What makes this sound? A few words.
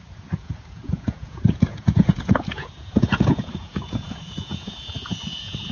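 horse hooves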